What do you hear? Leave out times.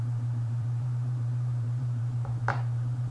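Steady low hum.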